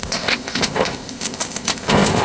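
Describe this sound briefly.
Metal parts of a mini manual tire changer being handled and fitted: irregular clicks, clanks and scrapes as the red mounting/dismounting tool is set onto the threaded center post and its bar put in place.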